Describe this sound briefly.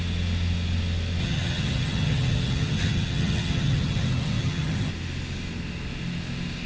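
Fishing boat's engine running steadily under way with a low drone.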